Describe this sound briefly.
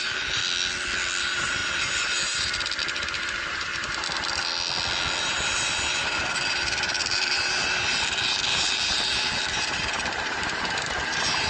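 Motorized bicycle's small engine running under way, a steady engine note over a continuous rush of wind and road noise.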